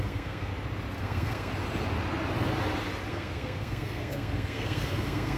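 SYM NH-X 125 motorcycle's single-cylinder four-stroke engine idling steadily.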